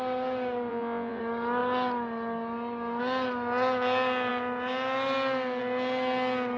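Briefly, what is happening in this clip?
Ski-Doo 600 RS snowmobile's two-stroke twin engine running hard at high, nearly steady revs while skimming across open water, a loud whine with small rises and dips in pitch.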